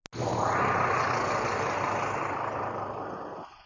Soundscapes > Urban
Bus leaving 15
Where: Hervanta keskus What: Sound of a bus leaving bus stop Where: At a bus stop in the evening in a calm weather Method: Iphone 15 pro max voice recorder Purpose: Binary classification of sounds in an audio clip
traffic, bus, bus-stop